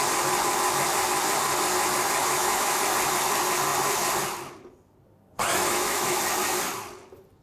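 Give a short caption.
Electric hand blender whirring steadily as it blends soaked almonds with water into almond milk.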